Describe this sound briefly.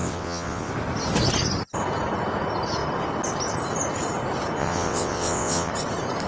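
Nestling birds begging, thin high-pitched chirps repeated in quick runs over a steady background hiss.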